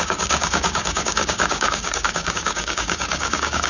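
Side of a pencil rubbed quickly back and forth over thin paper laid on a textured surface, making a texture rubbing: quick, even strokes, several a second.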